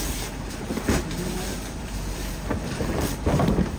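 A bedsheet being handled and shifted about, with one sharp knock about a second in, over a steady low background rumble.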